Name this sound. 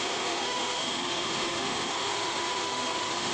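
excavator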